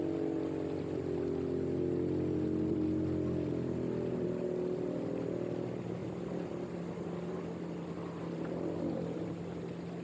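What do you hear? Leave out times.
An off-road jeep's engine running steadily as it wades through floodwater, with water sloshing and washing around.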